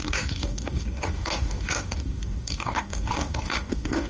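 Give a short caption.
Biting and chewing a chocolate Tico piece: many sharp, irregular crunches and mouth clicks throughout.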